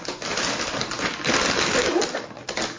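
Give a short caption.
Foil-laminated packaging pouch crinkling and crackling as hands tear it open and pull the binocular case out.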